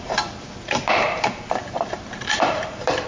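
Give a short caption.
Light metal clinks and clanks of rear drum-brake hardware being fitted by hand: brake shoes, springs and a tool knocking against the steel backing plate.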